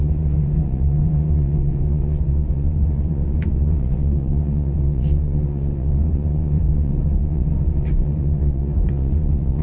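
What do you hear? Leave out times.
Airbus A320 cabin noise at taxi power, heard from a window seat beside the engine: a loud, steady low rumble with a constant hum as the airliner rolls slowly along the runway.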